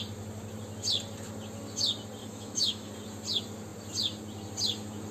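A bird repeating a short, high, falling chirp, seven times at an even pace of a little more than one a second, over the steady low hum of honeybees around an open hive.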